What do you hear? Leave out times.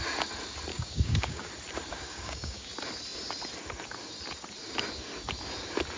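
Footsteps of a person walking outdoors: an irregular run of steps and scuffs.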